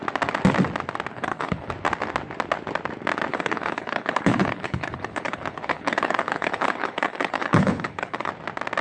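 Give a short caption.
Fireworks display at full tilt: a dense, near-continuous run of rapid small pops and crackles, with a few heavier booms of bursting shells spread through it.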